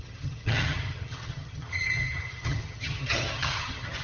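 Table tennis rally in a large hall: the ball knocking off bats and table with sharp clicks, and players' shoes thudding on the floor as they move. The loudest is a heavy thud about two-thirds of a second in, and there is a short ringing ping about two seconds in.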